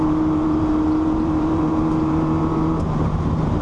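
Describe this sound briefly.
Car engine heard from inside the cabin, driven hard.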